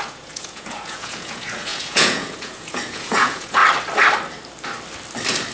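Spoon stirring and scraping a thick, creamy salt-cod filling in a deep nonstick frying pan over the flame, in about five or six separate strokes, the first about two seconds in. The filling has just been thickened with flour and is being worked to a firm, creamy consistency.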